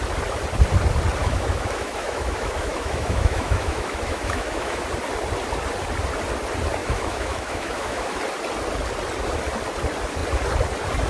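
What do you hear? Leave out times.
Small creek flowing steadily, a continuous rushing of water, with wind now and then rumbling on the microphone.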